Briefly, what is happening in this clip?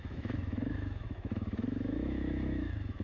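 KTM 450 EXC's single-cylinder four-stroke engine running under constantly changing throttle, its note rising and falling and dipping briefly several times. Frequent clatter and knocks from the bike working over rough off-road ground run through it.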